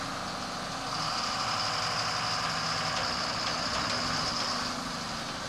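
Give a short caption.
Diesel dump truck's engine idling.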